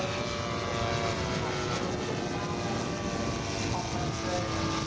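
Engines and propellers of two giant-scale radio-controlled model aeroplanes flying overhead, a steady drone with several pitch lines over a low rumble.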